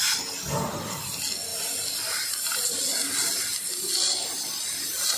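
Oxy-acetylene cutting torch on a rail-running cutting tractor, hissing steadily as its jet burns through steel plate.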